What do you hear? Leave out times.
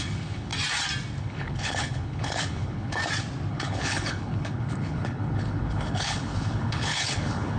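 Repeated scraping strokes of a hand tool across sidewalk pavement, clearing caked dirt and grass.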